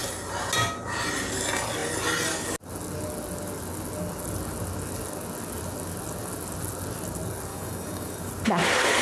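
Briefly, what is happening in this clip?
Herbal hair oil bubbling and sizzling in a brass pot over a gas flame while a metal ladle stirs it.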